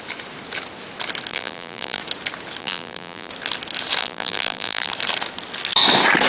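Paper shopping bag rustling and crinkling as hands rummage inside it, with scattered crackles that grow denser and louder near the end as a small boxed item is pulled out.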